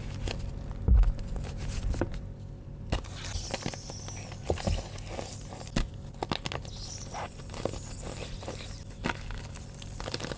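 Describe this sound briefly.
Fresh blocks of Sports Chalk gym chalk crushed and crumbled between bare hands: a dense, irregular run of crunches and crackles.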